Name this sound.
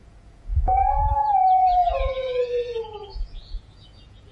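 canine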